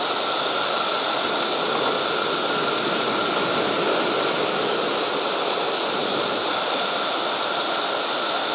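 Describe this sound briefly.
Pressure washer spraying a high-pressure jet of water onto the dirty coil and casing of a split air-conditioner indoor unit, a loud, steady hiss.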